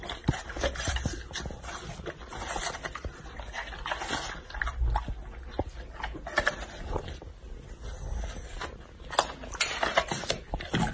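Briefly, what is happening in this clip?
Golden retrievers eating apple pieces: irregular wet smacking and crunching clicks of chewing and licking.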